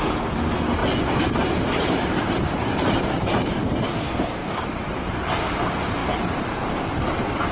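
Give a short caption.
Okayama Electric Tramway streetcar running along street track, heard from aboard: steady running noise of wheels and motors.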